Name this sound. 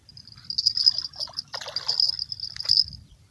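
fish splash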